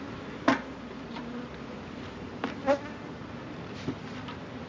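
Honey bees buzzing steadily around an opened hive, broken by a few sharp knocks from the hive equipment being handled, the loudest about half a second in, as a queen excluder is laid on the box and a bellows smoker is puffed over it.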